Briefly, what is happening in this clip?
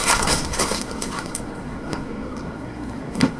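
Foil wrapper of a Topps Stadium Club Chrome trading-card pack being torn open and crinkled.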